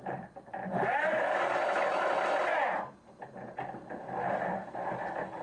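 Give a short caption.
Electric drive motors of a homemade self-balancing two-wheeler whining as they spin the wheels, speeding up and slowing with rising and falling pitch.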